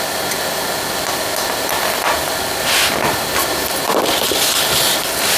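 Handling of bobbin-lace work: a few faint ticks, a soft rustle of thread about three seconds in, then a quick cluster of clicks a little after four seconds, the loudest part, as the wooden lace bobbins knock together.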